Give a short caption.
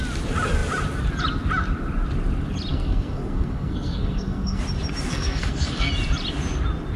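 Birds calling: runs of short, repeated calls come a few times, with scattered higher chirps from other birds over a steady low background rumble.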